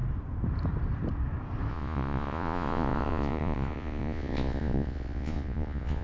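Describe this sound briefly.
Wind buffeting a moving bike-mounted camera's microphone during a ride, a steady low rumble throughout.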